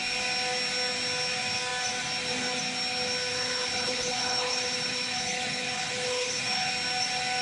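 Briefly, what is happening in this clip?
CNC router spindle motor running at speed with a steady high whine, its carving bit cutting into a wooden door panel.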